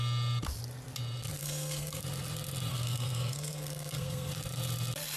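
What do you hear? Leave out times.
Electric cooktop humming steadily, cutting out and back in a few times, under frying batter sizzling in a nonstick pan, with clicks and scrapes of a plastic spatula turning the pancakes.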